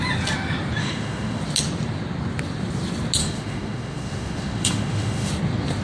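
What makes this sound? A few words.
rooster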